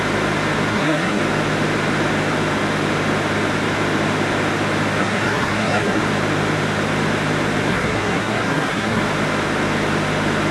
hohensaaten/oder: east lock - the city, the country & me: generator
generator of the east lock
the city, the country & me: january 4, 2016